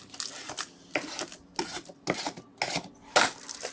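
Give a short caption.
Plastic wrapping on trading-card boxes or packs being handled and torn, with a couple of sharp clicks.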